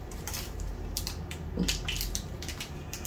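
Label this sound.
eating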